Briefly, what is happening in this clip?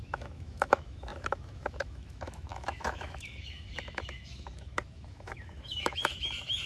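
Hard plastic parts of a toy dump truck being handled and fitted together with a screwdriver: scattered sharp clicks and knocks.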